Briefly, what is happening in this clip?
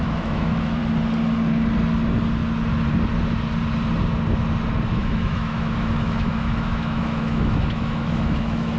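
Tractor engine running steadily while its PTO-driven flail mower drum chops pruned orchard brush: a constant engine hum under a steady rushing noise.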